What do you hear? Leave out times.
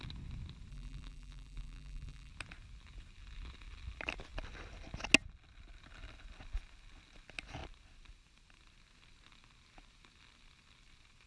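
Steady rain falling, with gusty wind rumbling on the microphone and a few sharp taps.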